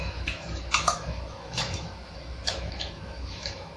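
Chopsticks clicking against a bowl as the last noodles are scooped from its rim into the mouth: a handful of faint, irregular taps.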